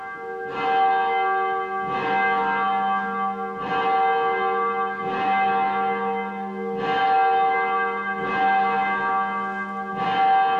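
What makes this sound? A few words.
church bell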